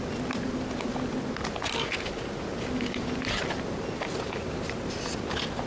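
A sheet of origami paper being handled and folded by hand: scattered faint taps and crinkles of the paper, the loudest a brief rustle about one and a half seconds in.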